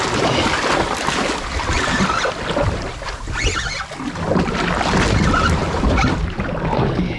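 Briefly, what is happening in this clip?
Wind buffeting the microphone over water sloshing and splashing against a small boat's hull, with irregular knocks.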